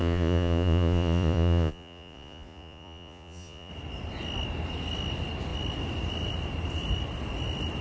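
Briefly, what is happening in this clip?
Crickets chirping in a steady, high-pitched trill.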